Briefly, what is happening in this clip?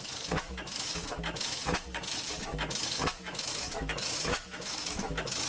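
A circa 1926 Reid Type A two-stroke oil-field engine running at slow speed.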